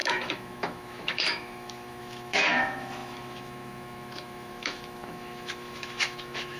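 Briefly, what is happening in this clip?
Socket wrench on a lawn-tractor engine's spark plug: scattered metallic clicks and clinks.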